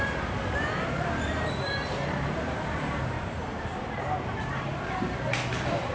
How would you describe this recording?
in the Park, Aircraft flying through, Near Market, Someone singing, Traffic Sound, Sony Hi-MD MZ-RH1 +Sony ECM-MS907